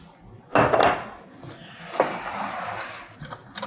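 Glass and utensils knocking against a glass mixing bowl while pumpkin pie filling is mixed: a sharp clink about a second in, a lighter tap, then a utensil scraping and stirring against the glass, ending in a few small clicks.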